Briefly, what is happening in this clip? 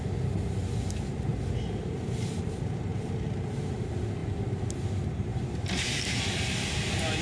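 Car engine idling, heard from inside the cabin as a steady low rumble.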